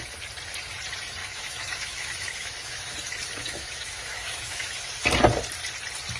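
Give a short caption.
Pieces of beef rib sizzling in hot oil in a frying pan, a steady frying hiss with a dozen or so short knocks and clatters as pieces go into the pan.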